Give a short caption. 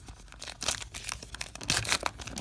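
Silvery foil wrapper of a baseball card pack being torn open.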